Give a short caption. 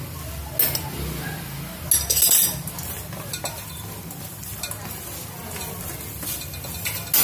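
Hands mixing flour into raw pork chops in a stainless steel bowl: rubbing and squishing.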